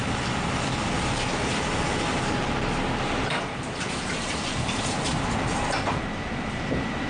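Steady commercial-kitchen background noise, a hiss with a faint whine, broken by a few light clicks and knocks, the clearest about three seconds in and around five and a half and six and a half seconds in.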